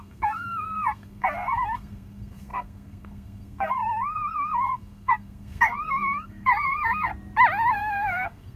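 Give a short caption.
Newborn poodle puppies whimpering in their sleep: a run of high, wavering whines.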